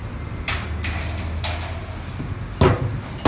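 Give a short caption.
Steel coupling parts knocking and clanking on a steel workbench as a flat bolt-holed coupling plate and a toothed drive gear are handled. There are four sharp clanks.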